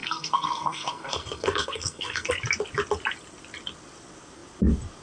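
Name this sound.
pouring drink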